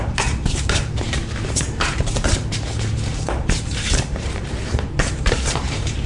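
Tarot cards being shuffled and handled by hand: a run of irregular soft clicks and rustles.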